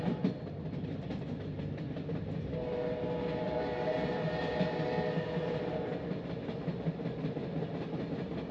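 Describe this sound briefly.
Sleeper train running at speed, heard from inside the carriage: a steady rumble of wheels on track.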